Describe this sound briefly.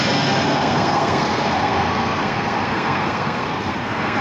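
An airplane passing overhead.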